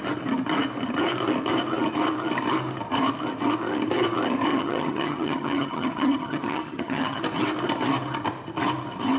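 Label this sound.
dental file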